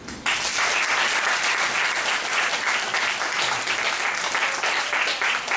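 Audience applauding, starting suddenly about half a second in and continuing steadily.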